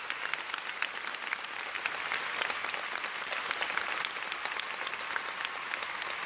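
Large audience applauding: a dense, steady patter of many hands clapping.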